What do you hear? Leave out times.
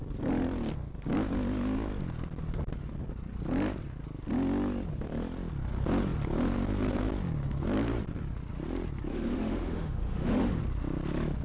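KTM 250 XC-F four-stroke single-cylinder dirt bike engine, revving up and down over and over as the bike is ridden on a trail, with scattered knocks and scrapes.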